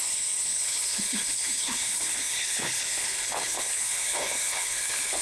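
Steady high-pitched hiss of the recording. Over it come a few faint plastic clicks and one sharper knock about three and a half seconds in, as the Geotrax toy train knocks plastic figures over on the track.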